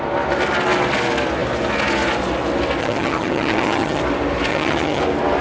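NASCAR Cup Series stock cars' V8 engines running at speed as they pass on the oval, the engine notes rising and falling as the cars go by.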